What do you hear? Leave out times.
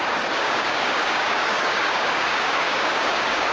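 Sierra Nevada mountain creek flowing: a steady, even rush of water.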